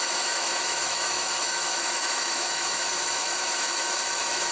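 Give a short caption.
Lisle drill-bit grinder's electric motor spinning its grinding wheel at a steady pitch.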